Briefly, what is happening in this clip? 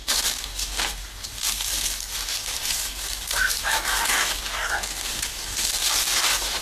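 Chickens in the background.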